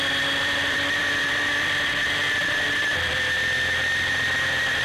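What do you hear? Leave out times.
1990 Honda CBR250RR's 250 cc inline-four engine held at high revs, heard from the bike itself.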